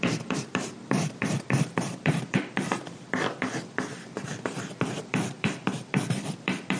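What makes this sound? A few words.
pencil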